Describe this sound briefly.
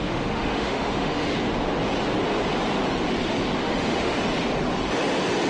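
F-35B Lightning II hovering for a vertical landing, its F135 jet engine and lift fan giving a loud, steady roar.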